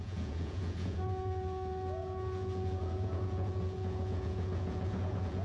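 Fire-dance show accompaniment: a continuous low drum rumble, with a long, steady horn-like note that comes in about a second in and is held for about five seconds.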